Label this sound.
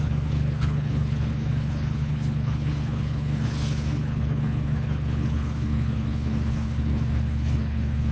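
power tool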